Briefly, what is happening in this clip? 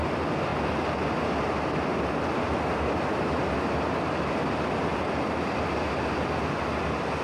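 Sea surf heard as a steady, even rush, with no single wave break standing out.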